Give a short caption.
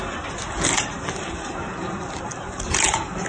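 Samoyed biting and chewing a raw cucumber: irregular crisp crunches.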